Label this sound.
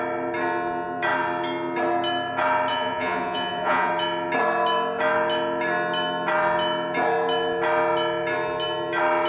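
bell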